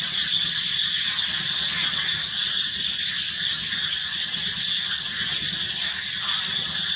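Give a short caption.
Steady high-pitched buzzing drone of an outdoor insect chorus.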